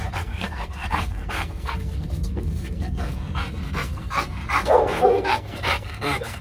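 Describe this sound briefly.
Rottweiler panting quickly and evenly.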